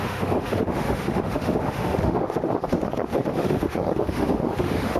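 Wind buffeting the microphone of a camera carried on a moving bicycle: a loud, steady rush broken by frequent uneven pops.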